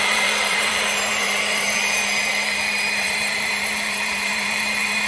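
Electric motor of a 110-volt Power Team hydraulic pump unit running steadily with a constant hum, pumping oil to a set of four 100-ton hydraulic jacks as their rams extend.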